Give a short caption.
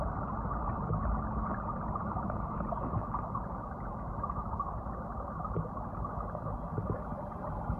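Muffled rush and churn of seawater heard through a camera held underwater, dull and without any high sound, with a few knocks against the camera.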